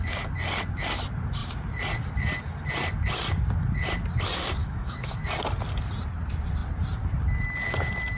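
Traxxas TRX-4M mini RC crawler scraping and knocking against rock as it scrabbles among boulders: a string of irregular scrapes, loudest about three and four seconds in.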